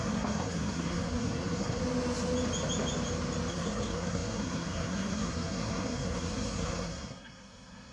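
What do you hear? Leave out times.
Hyundai Robex 220 crawler excavator's diesel engine running steadily under hydraulic load as the boom and bucket are moved.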